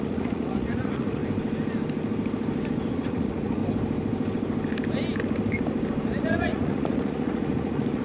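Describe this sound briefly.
A steady, pulsing engine-like drone runs throughout. Now and then a few faint voices call out over it.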